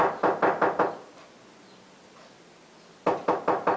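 Knocking on a door: two rounds of about five quick knocks, the second coming about three seconds after the first.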